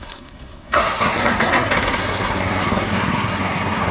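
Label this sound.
sawmill engine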